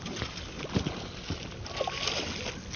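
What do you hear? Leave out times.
A hooked fish thrashing and splashing at the water's surface beside a boat while being fought on a bent rod.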